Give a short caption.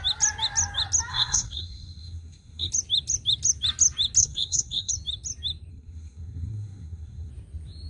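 Cinereous tit (gelatik batu) singing.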